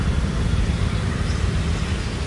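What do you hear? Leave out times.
Steady low rumbling background noise.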